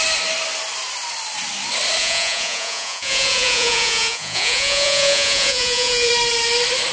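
Corded electric hand drill running in several runs of a second or two each, its whine shifting in pitch from run to run, drilling holes in a window frame to mount jalousie brackets.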